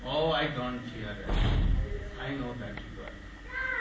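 Brief, indistinct voices in a room, with one short, loud thump about one and a half seconds in.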